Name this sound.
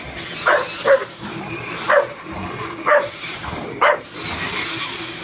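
dog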